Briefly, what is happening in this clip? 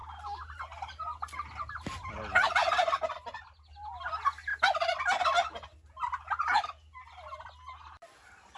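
Domestic turkeys gobbling, call after call.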